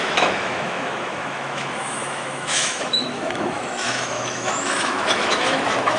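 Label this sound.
glass bottles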